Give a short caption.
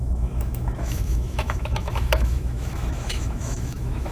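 Typing on a computer keyboard: short, irregular runs of key clicks over a steady low hum.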